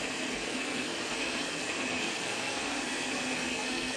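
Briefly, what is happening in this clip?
Electric blender running steadily, grinding seeded guajillo chiles into a sauce, with a faint whine over the motor.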